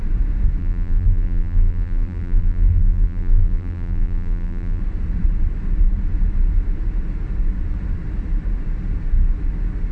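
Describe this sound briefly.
Steady low rumble of a car driving on a snow-covered road, heard from inside the cabin.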